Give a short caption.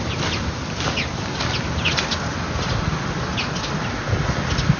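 Small birds chirping.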